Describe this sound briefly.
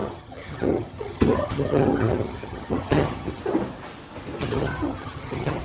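Bodies scuffing and thudding on foam training mats as two grapplers roll, with a handful of irregular dull impacts.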